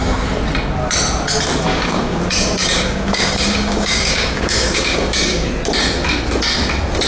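Footsteps climbing a stone staircase: a run of sharp, irregular taps about every half second.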